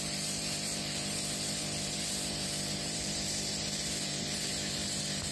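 Aquarium aeration: a steady electric hum under a constant hiss of air bubbling through the water, with one small click near the end.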